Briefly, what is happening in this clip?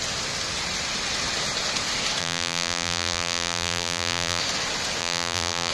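Empty HO-scale intermodal well cars rolling past on the track close by: a steady hissing rattle of wheels on rail.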